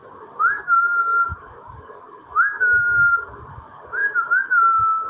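A person whistling to call a dog: three whistles, each a quick rise into a held note that sags slightly, the last with a double rise at its start.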